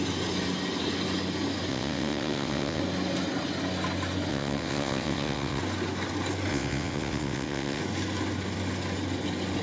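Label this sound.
combine harvester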